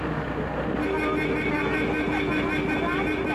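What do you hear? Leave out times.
Wind rushing over the microphone of a moving vehicle.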